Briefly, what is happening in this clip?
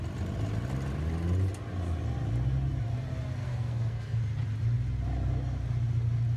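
Deep exhaust rumble from old Toyota sedans with loud aftermarket mufflers, a widened GX71 Cresta among them, driving off at low speed.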